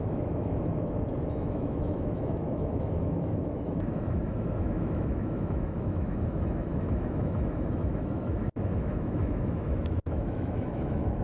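Road noise inside a moving minivan's cabin at highway speed: a steady rumble of tyres and wind. It cuts out briefly three times near the end.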